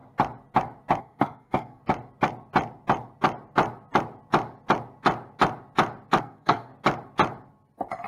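Hammer tapping on a wooden block, driving a heated aluminum diff cup protector down onto a cold differential cup as a tight press fit. The knocks are steady and even, about three a second, and stop about seven and a half seconds in.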